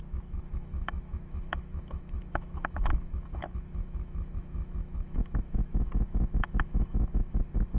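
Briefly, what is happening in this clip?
Riding noise of a mountain bike on a gravel forest track, picked up by a handlebar-mounted camera: a steady, fast rattling throb from the bars and mount.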